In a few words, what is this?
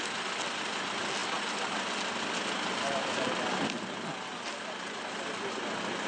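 outdoor ambience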